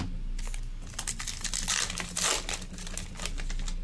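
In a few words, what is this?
card pack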